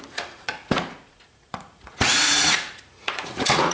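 A cordless drill-driver whirs in one short burst of about half a second, a little past two seconds in. Sharp clicks and knocks from handling parts come before and after it.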